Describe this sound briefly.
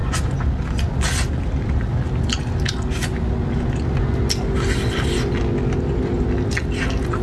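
Close-up wet eating sounds of sauce-covered chicken feet being chewed and sucked: squelches, lip smacks and irregular sharp clicks over a steady low rumble.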